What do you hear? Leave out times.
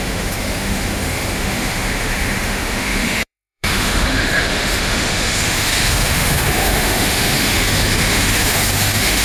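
Night-time city street ambience.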